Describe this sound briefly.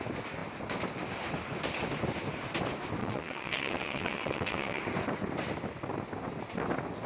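Passenger train coach running at speed on the track, heard through an open window: a loud, continuous rattle and clatter, with wind buffeting the microphone.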